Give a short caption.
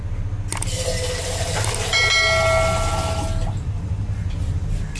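Tap water running into a pressure cooker pot in several spells of steady rushing, with a few sharp clanks of metal.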